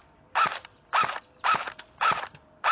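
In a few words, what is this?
airsoft gun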